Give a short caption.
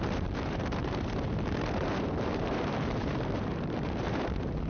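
Loud, steady rush of air blasting across a camera microphone during tandem skydive freefall.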